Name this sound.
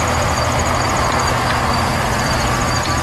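insects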